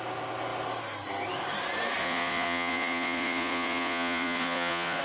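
KitchenAid Artisan stand mixer whisking cake batter in a glass bowl. Its motor hum rises in pitch as the speed goes up about a second in, holds steady, then falls and fades near the end as the mixer winds down.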